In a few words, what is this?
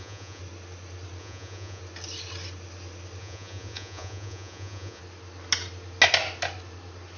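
cooking utensils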